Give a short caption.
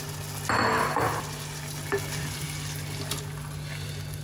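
Food frying in a pan of sunflower oil while a utensil stirs it, over a steady low hum.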